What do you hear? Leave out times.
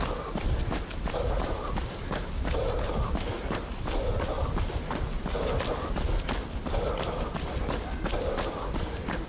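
A runner's footsteps on a packed dirt forest path, quick and regular.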